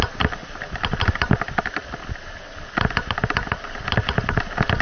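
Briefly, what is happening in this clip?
Mountain bike rolling over a rough sandy-gravel forest track covered in dry fallen leaves.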